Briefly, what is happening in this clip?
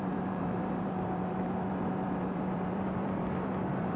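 Honda CBR650R inline-four engine holding a steady note at cruising speed, under a constant rush of wind and road noise.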